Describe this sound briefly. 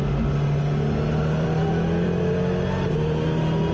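KTM X-Bow GT4 race car's turbocharged four-cylinder engine heard from inside the cockpit, running hard under load.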